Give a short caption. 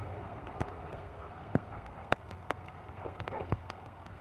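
Steam locomotive C57 1 approaching with its train. Scattered sharp clicks sound over a low rumble.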